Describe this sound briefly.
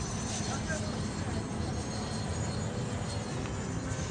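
Small gas-turbine engine of a radio-controlled scale F-16 model jet whining steadily as it flies past, its high pitch drifting down.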